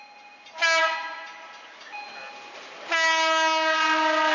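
Horn of a Sperry Rail Service rail-flaw detection car (SRS Doodlebug 119) as it passes: a short blast about a second in, then a long blast from about three seconds in.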